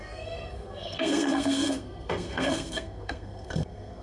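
Wooden chopping board scraping and knocking against a glazed bowl as grated potato is pushed off it into the bowl: two rasping scrapes, each under a second, then two light knocks near the end.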